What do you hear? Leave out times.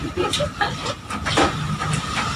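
Eating sounds at the table: chewing and lip smacks with scattered small clicks as food is picked at by hand.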